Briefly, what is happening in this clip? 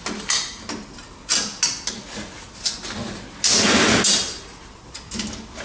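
Irregular metallic clanks, scrapes and knocks as a short length of copper baseboard heater pipe with aluminium fins is handled and worked on.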